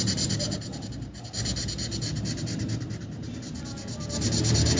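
Chisel-tip marker scrubbing back and forth on paper as it fills in a solid black area: faint, scratchy rubbing strokes, with two short pauses about half a second in and around three and a half seconds in.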